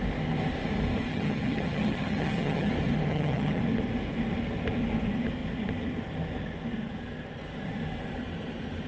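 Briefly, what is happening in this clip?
Small dual-sport motorcycle engine running steadily while riding, with wind rushing over the microphone and road noise.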